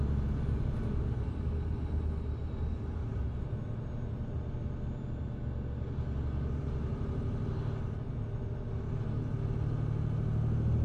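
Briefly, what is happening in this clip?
Engine of a Mercedes-Benz Citaro C2G hybrid articulated bus with a Voith automatic gearbox, heard from inside the cabin just in front of the engine while the bus drives. It is a heavy rumble that swells and eases several times as the revs rise and fall.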